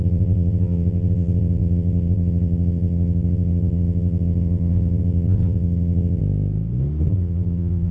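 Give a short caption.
Subaru BRZ's 2.0-litre flat-four boxer engine through a newly installed Invidia N1 cat-back exhaust, loud, deep and rumbly.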